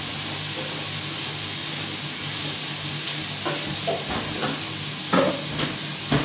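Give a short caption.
Chopped tomato and spices sizzling as they sauté in a frying pan, a steady hiss broken now and then by sharp knocks of utensils against the pan.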